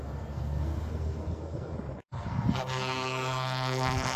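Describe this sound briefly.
Semi-trucks' air horns sounding as the trucks drive past in convoy: several long blasts, some warbling between tones and one falling in pitch as its truck passes. Between the blasts, diesel engines run as the trucks go by.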